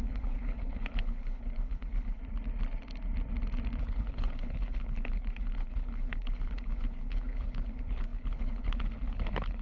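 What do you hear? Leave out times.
Steady low rumble of wind buffeting a handlebar-mounted camera's microphone and tyre noise from a bicycle rolling along a paved street, with scattered small clicks and rattles from bumps.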